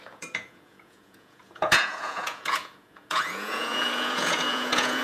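Two sharp knocks, then a handheld electric mixer is switched on a little over halfway through, its motor spinning up quickly and then running steadily as its beaters whip fresh cream.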